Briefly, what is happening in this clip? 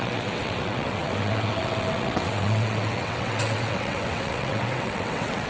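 Construction-site background noise: a steady din.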